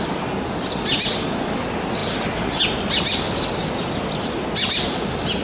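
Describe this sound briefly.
House sparrow chirping.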